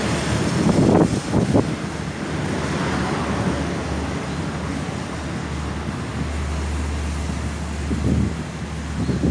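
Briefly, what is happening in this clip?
Passenger train coaches rolling past on a curve: a steady rumble of steel wheels on the rail, with some wheel squeal and a few knocks over the track.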